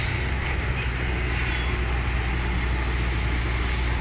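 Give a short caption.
The diesel engine of a Hyundai 220LC-9S hydraulic excavator runs steadily under load as it digs and swings dirt into a dump truck.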